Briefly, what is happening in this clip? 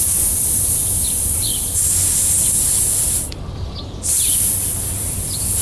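A caged bird chirping softly in short calls.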